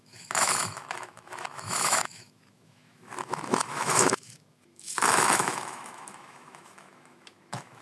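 Small plastic beads and bead toys clattering and scattering across a laminate floor in four bursts, the last one trailing off, followed by a faint single tick near the end.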